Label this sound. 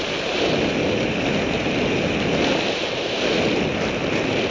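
wind noise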